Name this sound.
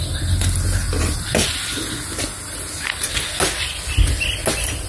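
palm fruit spike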